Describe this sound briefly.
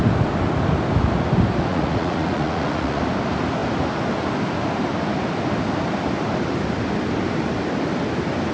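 Steady wash of sea surf breaking on a beach, with wind buffeting the microphone.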